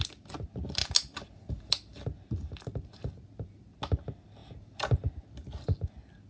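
Sticky brown slime being pressed, poked and stretched by hand on a tabletop, giving irregular sticky clicks and pops, several a second.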